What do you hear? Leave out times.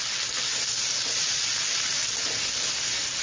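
Potato and brinjal pieces with ground spice paste frying in oil in a steel kadai on low flame, sizzling steadily while a metal spatula stirs and scrapes them against the pan.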